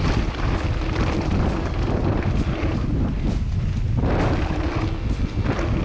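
Wind buffeting an action-camera microphone on a mountain bike ridden fast down a dirt jump line, a loud, steady rumble with frequent knocks from the bike over the ground.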